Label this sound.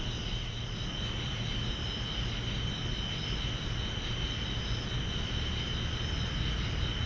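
cricket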